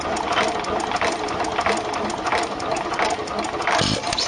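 1914 IHC Titan 2½ hp hit-and-miss engine running, its valve gear and linkage clicking in a steady rhythm, a stronger click about every 0.6 s. A louder burst of noise comes near the end.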